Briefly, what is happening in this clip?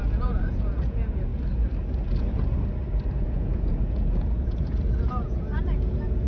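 Vehicle driving along a rough sandy desert track: a steady low rumble of engine and tyres that holds at the same level throughout.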